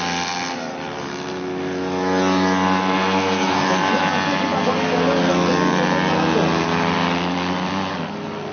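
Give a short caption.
Small 70 cc racing motorcycle engines at high revs passing close by through a corner. The engine note swells and fades.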